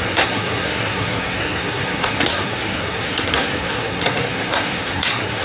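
Plastic bottom service panel of an HP ProBook 4530s laptop being fitted back on, giving a string of sharp plastic clicks and taps at irregular gaps as it is pressed and snapped into place.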